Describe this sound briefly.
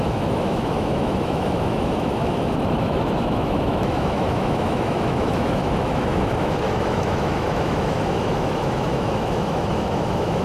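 Ocean surf making a continuous, even, low rush, with no single wave standing out.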